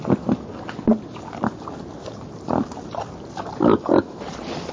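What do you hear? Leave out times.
Wild boars grunting and chewing acorns while rooting in leaf litter: a run of short, irregular grunts and crunches.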